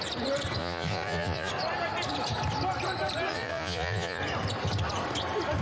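Live basketball game sound: the ball bouncing on the hardwood court, with players calling out and shoes on the floor. There is a brief dropout just after the start, where the footage cuts.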